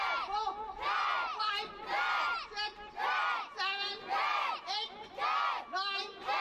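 A group of children in a karate demonstration shouting in unison, one loud shout roughly every second, in time with their kata moves.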